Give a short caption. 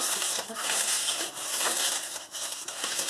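Dry leaves and stubble rustling and crackling as a doe rabbit grabs them in her mouth, gathering nesting material. It is an uneven crackle with a couple of short pauses.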